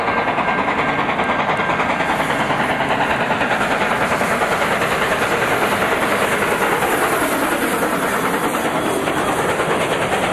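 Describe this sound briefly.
NSWGR 59 class 2-8-2 steam locomotive 5917 approaching and passing with its train.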